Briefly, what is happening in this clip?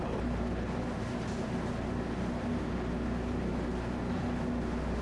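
Steady rumble and hum of a JR East 485-series electric train heard from on board.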